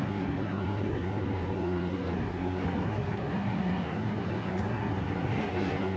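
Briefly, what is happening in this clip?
Inside a KiHa 75 diesel railcar running at speed: the diesel engine and the wheels on the rails make a steady low drone throughout.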